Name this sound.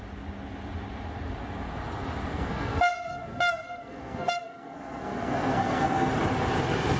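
train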